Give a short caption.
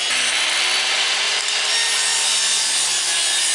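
Skilsaw 2.5 HP circular saw cutting through OSB wall sheathing and its Tyvek house wrap, running under load in a few stretches, its motor pitch rising and falling.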